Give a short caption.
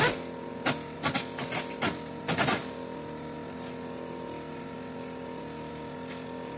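Hand tools knocking against the metal underside of a car.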